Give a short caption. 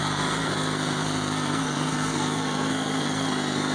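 Yamaha R6 inline-four sport bike with an M4 mid-pipe/Y-pipe exhaust starting up: a few clicks.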